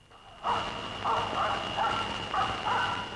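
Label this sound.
dog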